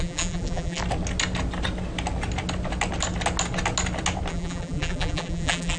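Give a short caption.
Typing on a computer keyboard: a run of quick, irregular keystrokes, over a faint steady low hum.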